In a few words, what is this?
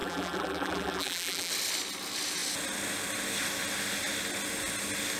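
drill press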